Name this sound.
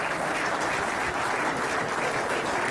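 audience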